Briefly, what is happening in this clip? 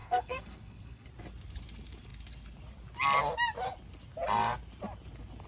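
Domestic geese honking in clusters of short calls.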